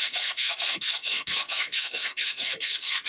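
Sanding block rubbed quickly back and forth over the planked wooden hull of a model ship, about five even strokes a second. The sound of fairing the first planking smooth, taking back glue lumps and high plank edges.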